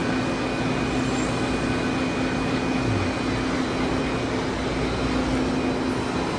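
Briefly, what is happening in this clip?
Selmi chocolate tempering machine running in its tempering cycle, its refrigeration compressor and auger motor giving a steady hum with one constant tone.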